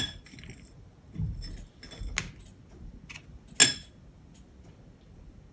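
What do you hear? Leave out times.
Wooden pastel pencils clinking against a porcelain plate as they are picked up and set down: several sharp, ringing clinks.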